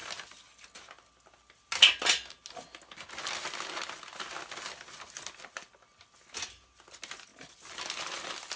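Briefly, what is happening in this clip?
Plastic bag crinkling and rustling as hands dig through wood chips in it, in long stretches.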